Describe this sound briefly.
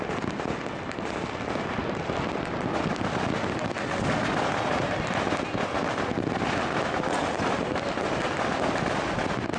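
Many fireworks and firecrackers going off at once in a dense, unbroken crackle of overlapping pops and bangs, with aerial shells bursting among them.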